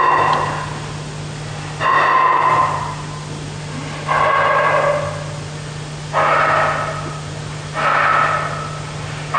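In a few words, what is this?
breathing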